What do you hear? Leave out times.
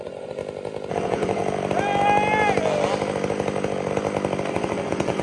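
Chainsaw felling a large redwood: the saw runs under load through the cut.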